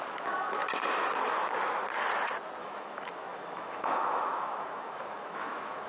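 Tennis ball impacts, racket strikes and bounces, each a sharp pock with a short echo off the walls of an indoor tennis hall. The loudest comes about a second in, two lighter ones follow around two seconds in, and another comes about four seconds in.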